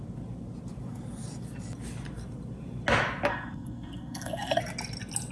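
Milk pouring from a carton into a glass jar, the glass filling with a slightly rising tone. Just before it, a sharp knock with a short ring, the loudest sound.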